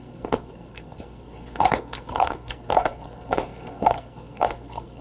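A person chewing mideodeok (warty sea squirt) on a lapel mic: crunching bites. A few come early, then a steady run of about two a second starts about one and a half seconds in. The firm, leathery skin is being bitten through.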